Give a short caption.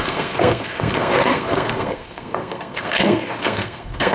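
Cardboard box being handled and opened: irregular scraping and rubbing of cardboard as the box is slid, tilted and its flaps pulled open, in uneven spells with a few sharp knocks and short pauses between.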